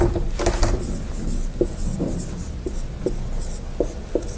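Felt-tip marker writing on a whiteboard: a string of short squeaking strokes with faint scratching between them.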